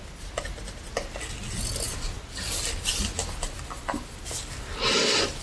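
Soft scraping and light taps of a wooden craft stick in a plastic cup of acrylic paint, with one louder brief swish about five seconds in.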